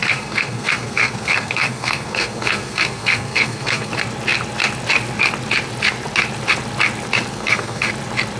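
Hand pepper mill grinding black peppercorns: a steady run of rapid clicks, about four a second, from the grinder being twisted.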